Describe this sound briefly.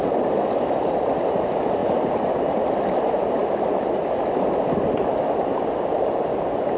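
River current rushing and gurgling around a rock, a steady noise of fast-flowing water.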